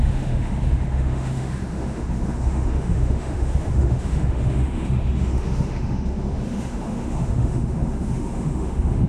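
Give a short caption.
Small motorboat running underway, its engine and the rush of water mixed with wind buffeting the microphone in an uneven low rumble.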